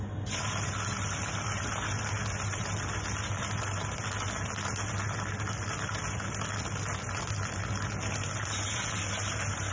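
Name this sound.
frying meat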